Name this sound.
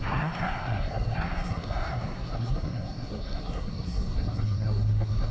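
dog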